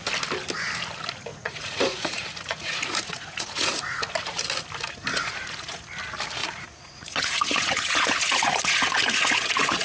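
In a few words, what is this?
water, birds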